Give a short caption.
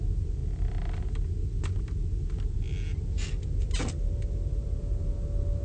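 Low, steady rumbling drone of a horror-film soundtrack.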